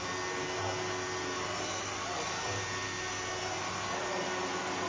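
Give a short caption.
CNC profile machining center milling an aluminium extrusion: the spindle and cutter run steadily with many held tones over a hiss.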